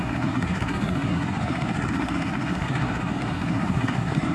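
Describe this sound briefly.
Single-cylinder diesel engine of a Quick G1000 two-wheel hand tractor running steadily under load as it plows a flooded rice paddy.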